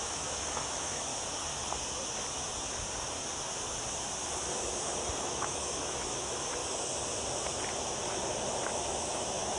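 Cicadas singing in a steady, high-pitched continuous drone over a constant rushing hiss, with a few faint ticks scattered through.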